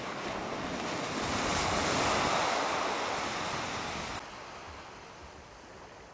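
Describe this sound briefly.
Small waves breaking and washing on a beach, with wind on the microphone.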